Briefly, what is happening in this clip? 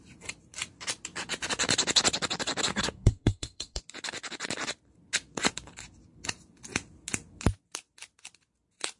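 Fingers rubbing and clicking close to the microphone as a hearing-test sound.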